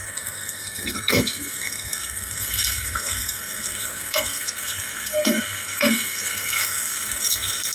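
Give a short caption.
Pork ribs sizzling in a sticky sauce in a nonstick frying pan, a steady faint hiss, with a few sharp clinks of a utensil against the pan.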